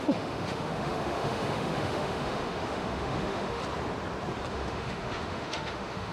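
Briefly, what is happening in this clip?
Steady wash of ocean surf and wind blowing across the microphone.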